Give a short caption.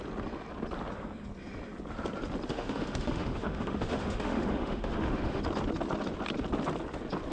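Mountain bike riding down a rough trail of rocks and roots.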